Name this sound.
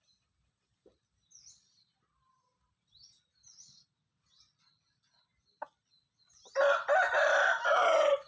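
rooster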